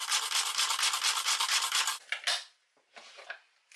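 Manual pull-cord hand chopper being pulled, its spinning blades rasping and rattling through diced beetroot in quick repeated strokes. The loud whirring stops abruptly about two seconds in, followed by a few faint short knocks.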